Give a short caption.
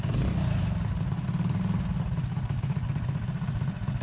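Predator 212 single-cylinder go-kart engine on a drift trike, running steadily. Its Mikuni VM22 carburettor has just been fitted with a larger 160 main jet to cure a bog when the throttle is opened.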